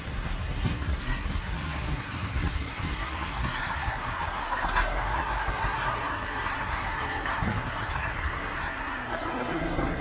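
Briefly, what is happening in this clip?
Heavy truck on the move: the engine running under continuous road noise.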